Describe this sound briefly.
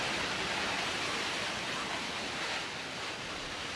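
New Shepard booster's BE-3 hydrogen-oxygen rocket engine firing during the powered landing.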